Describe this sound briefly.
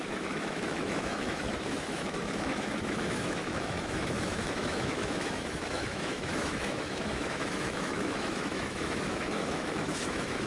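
Fat bike riding along a packed-snow trail: a steady, dense rolling noise from the wide tyres on snow and the bike's rattle, with a few faint clicks.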